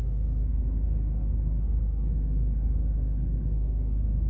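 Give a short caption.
Heavily loaded truck's diesel engine and road noise heard from inside the cab: a steady low drone while climbing with about 27 tonnes of bricks.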